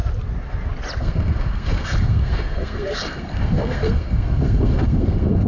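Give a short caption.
Wind buffeting the microphone in uneven gusts, a low rumble that swells and fades, with scattered sharp clicks from spinning fishing reels being worked.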